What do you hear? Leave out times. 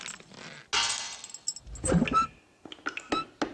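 Kitchenware clattering: pots and bowls tossed about and knocking together.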